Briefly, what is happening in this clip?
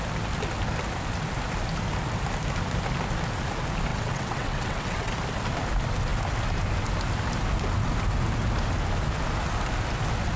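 Steady rain falling.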